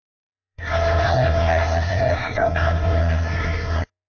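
People's voices and chatter, with a steady low hum underneath; the sound starts just under a second in and cuts off abruptly at the end.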